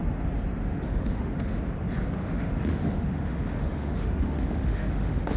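Steady outdoor background hum around a clay tennis court, with a few faint knocks and a tennis racket striking the ball near the end.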